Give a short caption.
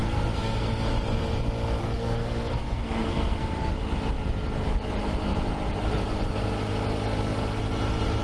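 Honda CT125's single-cylinder four-stroke engine running steadily while the bike cruises on a sealed road, its note rising and dipping a little with the throttle, recorded from the bike.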